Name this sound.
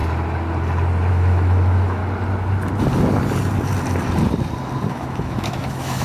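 engine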